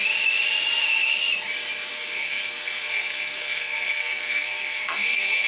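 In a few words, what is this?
model crane motor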